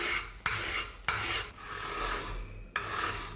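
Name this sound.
metal file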